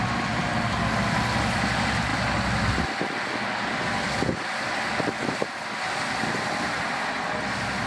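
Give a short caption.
Dump truck's diesel engine running while the hydraulic hoist tips the bed higher and the load of soil slides out, with scattered knocks of falling earth and clods.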